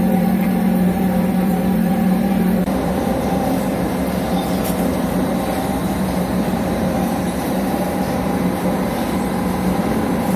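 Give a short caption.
CNC vertical lathe turning a large SS400 steel ring with a carbide insert: a steady low machine hum with the continuous noise of the cut over it.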